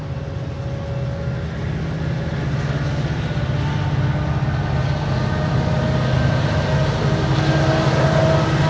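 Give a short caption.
Freight train led by BNSF diesel locomotives approaching and coming up close: a low engine drone that grows steadily louder.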